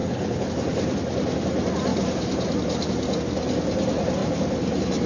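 Tractor engine driving a grain thresher through its PTO shaft, both running steadily under load, with a continuous hum and the thresher's light rattle on top.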